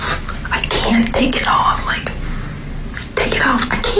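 A woman's voice, mostly whispered, with a few short voiced sounds.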